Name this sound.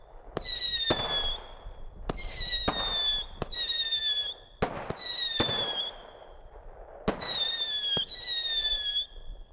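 fireworks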